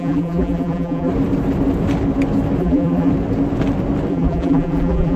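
Scania 113 truck's six-cylinder diesel engine running steadily on the road, a constant drone with rumbling road noise, heard from inside the cab.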